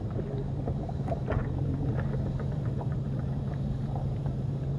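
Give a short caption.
Bass boat sitting on the water with a steady low hum and scattered light ticks and knocks.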